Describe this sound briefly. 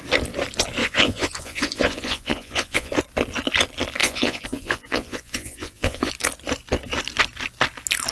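Close-miked chewing of cooked octopus eggs, a dense run of short, sharp mouth clicks.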